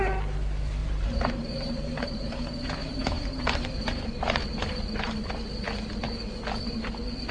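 Light, irregular footsteps over a steady high insect-like trill that begins about one and a half seconds in.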